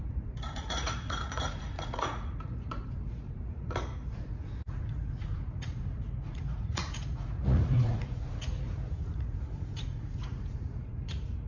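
Scattered light metallic clinks and taps as a meat injector is handled: dipped into a bowl of melted bacon grease and pushed into pork ribs lying on a wire rack.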